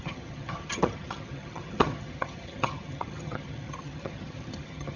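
Horse's hooves striking brick paving as it is led out at a walk: a string of light, uneven clops, two or three a second.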